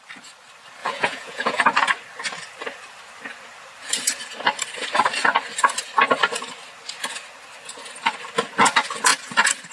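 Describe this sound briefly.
Irregular clicks, rattles and rustles of hands working on a blower motor and its wiring.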